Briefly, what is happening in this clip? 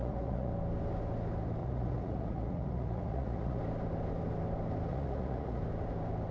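Steady in-cabin road and engine noise from a car cruising at highway speed: a constant low drone with a few steady hums over it.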